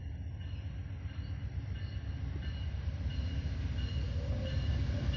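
The California Zephyr approaching behind its three GE Genesis diesel locomotives, two P42DCs and a P40DC. It makes a low, steady rumble that grows louder as the train nears.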